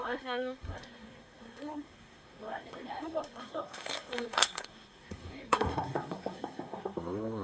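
Metal pot and boiled sea-snail shells clinking and clattering against a wire strainer in a metal sink as the shells are drained, with a run of sharp clinks about three and a half to four and a half seconds in.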